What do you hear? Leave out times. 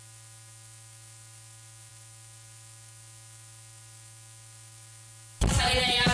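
Steady electrical hum with a buzzy series of overtones, the sound of an open broadcast audio feed carrying no programme sound.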